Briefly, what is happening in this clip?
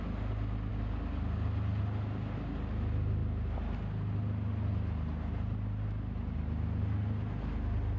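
Shannon-class lifeboat's twin diesel engines and waterjets running under way as the boat passes close, a loud, steady low rumble.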